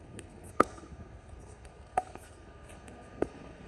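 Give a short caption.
Pickleball rally.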